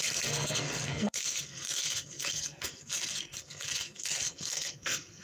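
Kitchen knife chopping fresh coriander leaves on a wooden cutting board: a quick run of light chops, several a second.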